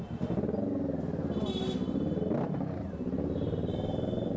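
Kawasaki Z650's parallel-twin engine running at low revs as the motorcycle rolls slowly, its pitch wavering a little up and down. A thin high tone sounds briefly twice over it.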